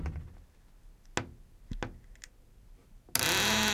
A wardrobe's wooden door opening with three different creaking/squeaking sounds, recorded on Zoom H2.